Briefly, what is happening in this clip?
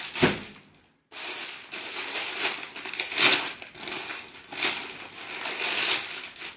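Crinkling and rustling of folded suit cloth being handled.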